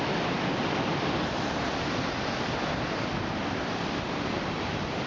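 Waterfall and white-water cascade pouring over rocks: a loud, steady rush of water.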